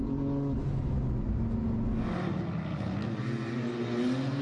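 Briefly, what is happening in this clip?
Toyota GR Yaris's turbocharged 1.6-litre three-cylinder engine, with an aftermarket exhaust, at full throttle on a quarter-mile drag run. Heard from inside the cabin, it rises steadily in pitch through a gear.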